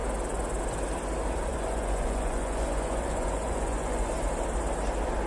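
Insects chirring steadily in a high, rapidly pulsing band, over a low steady rumble.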